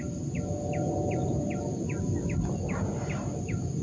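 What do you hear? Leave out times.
River-side ambience.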